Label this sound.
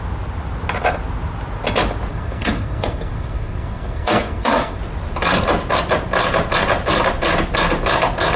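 drill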